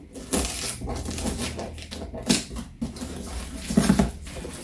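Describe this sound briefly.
Scissors cutting open packing tape on a cardboard box: irregular scraping and crackling strokes of the blades against the tape and cardboard.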